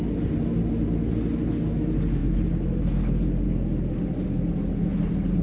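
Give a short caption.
Rear-mounted diesel engine of an ADL Pointer Dart single-decker bus working hard under way, a loud steady drone with the hoovering whine.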